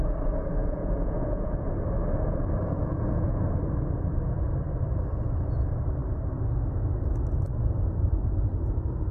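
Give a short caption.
British Airways Boeing 767-300ER's Rolls-Royce RB211 engines at takeoff thrust as the jet accelerates and climbs out.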